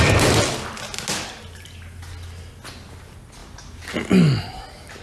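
A water-filled fiberglass water-softener resin tank knocked over onto a concrete floor: a loud crash and heavy thud as it lands, with water and resin gushing and splashing out of its open neck, dying away after about a second and a half. A short sound falling in pitch comes about four seconds in.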